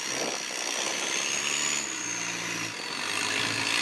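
Rock crawler buggy engine running under throttle as it climbs a boulder, held at a steady raised note for about a second and a half in the middle before easing off. A thin high whine that rises and falls runs through it.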